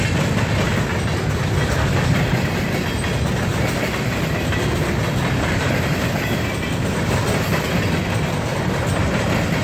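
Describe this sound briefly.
Freight train of covered hopper cars and tank cars rolling past at close range: a steady, unbroken rumble of steel wheels on the rails.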